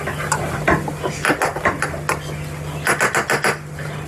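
Sharp clicks and taps from a jar of starch being handled and opened: a few separate clicks, then a quick run of about six near the end.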